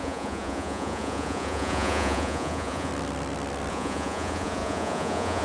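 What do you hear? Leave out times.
Paramotor engine and propeller running steadily.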